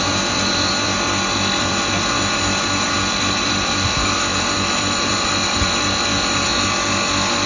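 Electric double-chamber maize (makka) grinding mill running steadily: a dense, even machine whine over a low throbbing hum.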